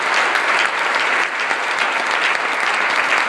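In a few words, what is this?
crowd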